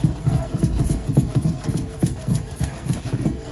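A silicone whisk beating a thin milk and cornstarch mixture in a nonstick saucepan, making quick, rhythmic taps and splashes as the wires hit the pan.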